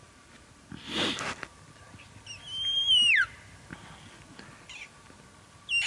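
Two high-pitched cow elk calls: each holds a thin whistle-like note, then falls sharply in pitch, the first about a second long and the second starting near the end and dropping much lower. A short breathy rush comes about a second in.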